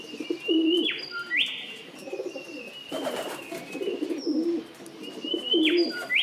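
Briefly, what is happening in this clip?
Pigeons cooing steadily in low, soft notes.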